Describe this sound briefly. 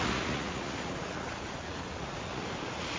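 Small surf breaking and washing up and back over the sand at the water's edge.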